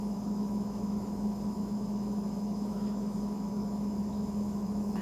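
Steady low electrical hum with a faint steady high whine above it, unchanging throughout; a faint tick near the end.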